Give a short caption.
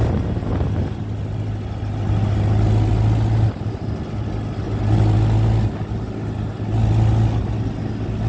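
Swaraj 843 XM tractor's three-cylinder diesel engine running at road speed, heard from the driver's seat.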